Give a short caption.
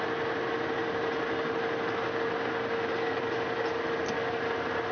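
Metal lathe running while a single-point tool cuts a coarse thread, 7 threads per inch, into a metal bar: a steady mechanical hum with one strong steady tone.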